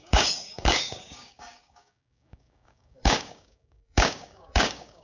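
Six pistol shots: three in quick succession, each followed by a ringing clang of steel targets being hit. After a pause of about two seconds come three more shots, about half a second to a second apart.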